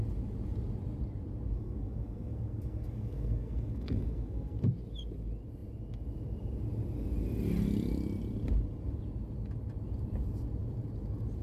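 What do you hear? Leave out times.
Steady low rumble of a car driving, engine and tyre noise together.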